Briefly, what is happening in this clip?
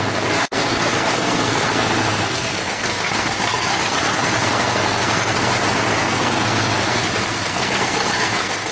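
Chevy 350 small-block V8, swapped into a Farmall H tractor, running through its tall vertical exhaust stacks.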